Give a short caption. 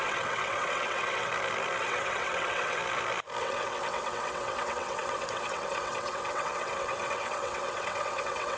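Cuisinart electric citrus juicer's motor running steadily as a citrus half is pressed onto the spinning reamer.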